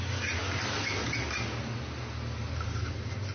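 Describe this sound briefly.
A knife blade scraping and prying at the rusted metal of an electric-fence energizer's transformer and circuit board.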